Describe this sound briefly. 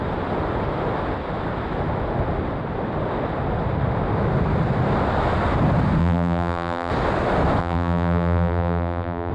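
Wind rushing over the microphone of a camera riding on a gliding RC sailplane, a steady noise with no motor whine.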